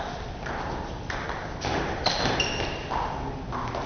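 Table tennis ball in a doubles rally, clicking off the bats and the table about twice a second, seven or so sharp strikes. A couple of the strikes carry a short high ring.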